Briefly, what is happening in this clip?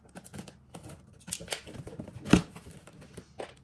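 Packing tape being picked and torn off a cardboard box and the box flaps pulled open: a run of irregular scraping and ripping noises.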